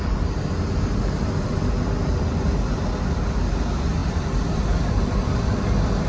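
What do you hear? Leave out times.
Porsche 944's four-cylinder engine running at a steady cruise, with tyre and wind noise, heard from inside the cabin.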